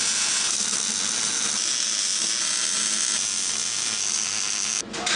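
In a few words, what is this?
bandsaw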